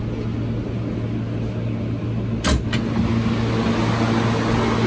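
Siemens-propulsion R160B subway train running, a steady rumble with a low motor hum. Two sharp clacks about two and a half seconds in, a quarter second apart. The hum grows stronger after them.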